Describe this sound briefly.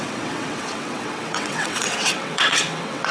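Metal spoon clinking and scraping against a glass dish and a stainless steel bowl as powdered sugar is spooned into the bowl.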